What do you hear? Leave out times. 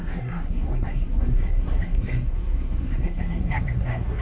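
Ferry's engines running with a steady low rumble heard inside the passenger cabin, under indistinct voices.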